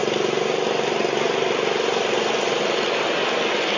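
A steady engine drone with a fast even pulse, running without a break, with a few faint short high chirps over it.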